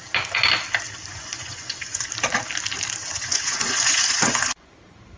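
Cashews and raisins sizzling in ghee in a small pan, with a steel spoon clinking against the pan a few times about half a second in as they are stirred. The sizzle grows louder, then cuts off abruptly about four and a half seconds in.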